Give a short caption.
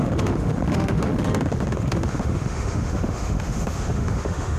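Steady road and wind noise inside a car cruising at highway speed.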